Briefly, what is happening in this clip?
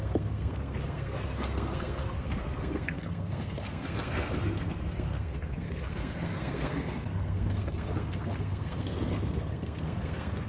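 Canoe paddling on calm sea water.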